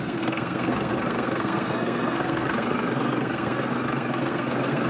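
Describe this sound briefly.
DIY mini tractor running steadily, an even engine-like drone that holds the same pitch and loudness throughout.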